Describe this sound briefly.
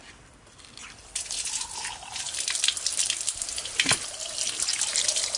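Water running from an outdoor tap and splashing into a concrete sink as raw lamb necks are rinsed under it by hand.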